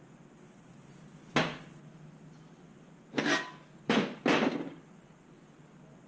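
Laser-cut steel bracket plates knocking against each other and against a steel welding table: a sharp clank about a second in, then three clanks close together around three to four and a half seconds in, the last two loudest with a short ring.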